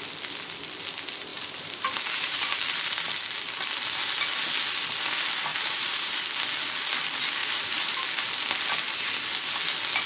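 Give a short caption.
Napa cabbage, green onion and cocktail shrimp sizzling as they are stir-fried in a nonstick pan, with a spatula stirring and scraping the pan.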